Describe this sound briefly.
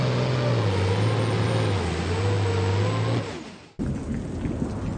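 Turbocharged 466-cubic-inch diesel engine of a Light Limited pulling tractor running at full power under load. A high turbo whistle sits above the engine, whose pitch steps up and down as it pulls.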